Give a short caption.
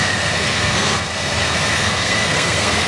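New Holland CR920 combine harvester running while harvesting wheat: a steady machinery noise with a constant high-pitched whine over a low hum.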